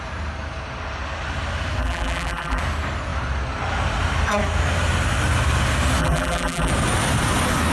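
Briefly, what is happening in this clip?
Heavy diesel trucks pulling across a street crossing one after another.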